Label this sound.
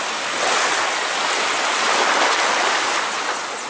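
sea waves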